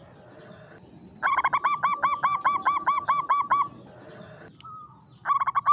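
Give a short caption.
Zebra dove (Javanese perkutut) cooing.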